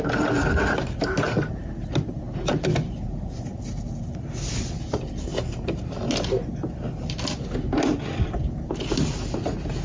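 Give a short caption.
Fabric being handled and positioned at a sewing machine: scattered light clicks and knocks with soft rustling, coming irregularly rather than in a steady rhythm.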